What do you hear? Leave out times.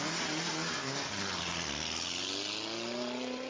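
Rally car engines accelerating away one after another, each engine note climbing in pitch and dropping back at the gear changes.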